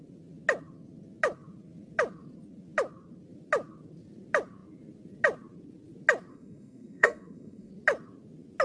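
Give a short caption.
Watercock (Gallicrex cinerea) calling.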